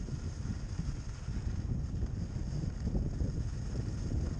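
Wind buffeting a head-mounted action camera's microphone as the skier descends at speed, a loud, steady, fluttering rush.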